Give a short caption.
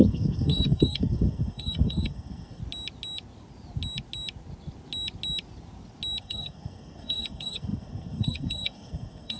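DJI Air 2S remote controller beeping its return-to-home alert.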